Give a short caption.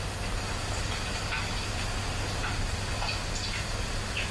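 Hot oil crackling and popping in a saucepan as battered whiting fillets deep-fry, in sparse irregular clicks over a steady low hum.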